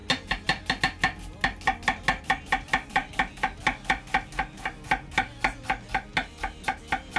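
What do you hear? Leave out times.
Chef's knife slicing a red onion thinly on an end-grain wooden cutting board.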